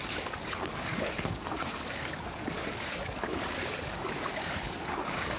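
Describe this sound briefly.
Muddy rainwater runoff rushing fast down a shallow channel beside rice paddies: a steady rushing with many small splashes and gurgles.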